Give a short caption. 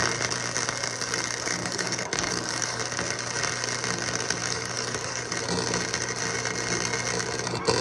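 A flux-core wire welder hums steadily.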